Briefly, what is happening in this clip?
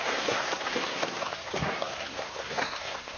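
Koi pond water trickling and splashing, with many small splashes at an even level.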